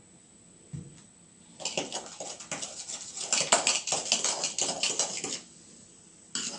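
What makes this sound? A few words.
spoon stirring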